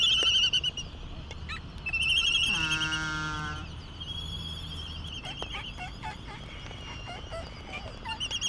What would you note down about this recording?
Laysan albatross dancing ... Sand Island ... Midway Atoll ... bird calls ... laysan albatross ... canary ... open lavaliers on mini tripod ... background noise ... windblast ... and voices ...